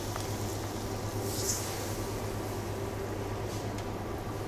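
Steady low electrical hum with an even hiss behind it, typical of a kitchen with an induction hob running.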